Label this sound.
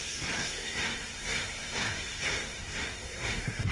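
steam locomotive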